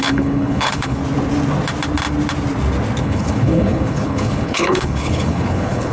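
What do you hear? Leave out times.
A wrench clicking and scraping on the metal flare nut of a rear brake line fitting as it is worked loose. Underneath runs a steady low background vehicle hum.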